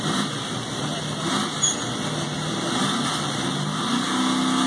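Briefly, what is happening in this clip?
A pulling truck's engine running hard under load, a loud steady roar.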